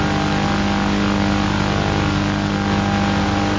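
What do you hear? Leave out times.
Steady hum with several fixed tones over hiss and a slowly wavering low rumble, unchanging throughout, like a running motor or an electrical hum on an old soundtrack.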